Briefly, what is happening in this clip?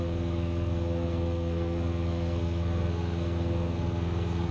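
Cessna 172's piston engine and propeller droning steadily in flight, heard from inside the cabin.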